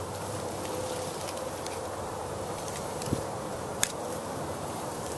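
Pocketknife blade working a piece of turtle shell: a few sparse, sharp clicks and light scraping over a steady low hiss.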